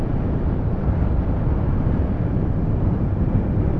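Steady wind rush on the microphone while riding a Honda Click 125i scooter at about 49 km/h, mixed with road and engine noise.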